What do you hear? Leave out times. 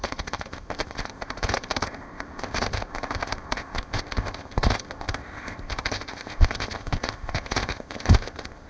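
Mountain bike riding over packed dirt, its tyres crunching and scraping on the trail along with constant rattling and irregular low thumps over the bumps and jumps.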